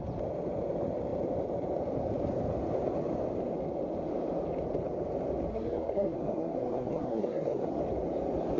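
Skateboard wheels rolling fast over rough asphalt: a loud, steady rumble.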